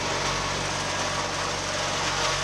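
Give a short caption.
New Holland TN70DA tractor running under load, driving a Sip Vihar 40 one-row corn chopper through its PTO as it cuts standing corn and blows the chopped silage into the trailer.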